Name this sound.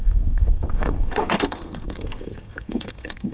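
fish handling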